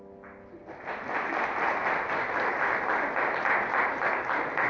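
Audience applause that starts about half a second in and builds, turning into clapping in unison at about three to four claps a second. Before it begins, the last chord of a traditional Chinese instrument ensemble rings away.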